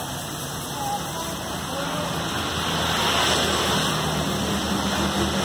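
Steady street noise with a vehicle engine running, its low hum growing stronger in the second half.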